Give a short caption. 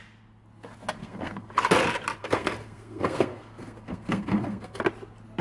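Moulded plastic tool cases being handled in a metal tool chest drawer. Two sharp clicks as a case is latched shut.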